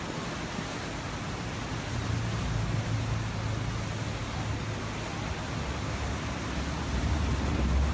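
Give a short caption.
Fast, turbulent floodwater rushing over a spillway: a steady roar.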